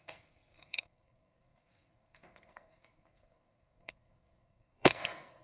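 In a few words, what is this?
air rifle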